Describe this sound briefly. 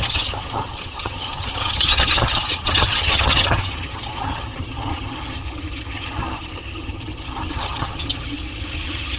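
Mountain bike rolling down a dry dirt and gravel trail: tyre noise on the dirt with the bike rattling and clicking over bumps.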